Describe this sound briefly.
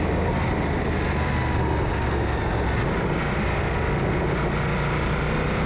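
Yamaha Ténéré 700's parallel-twin engine running under way, its pitch stepping up and down with throttle and gear changes, over a steady rush of wind and road noise.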